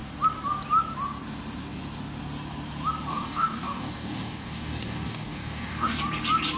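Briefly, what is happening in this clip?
A bird calling over and over.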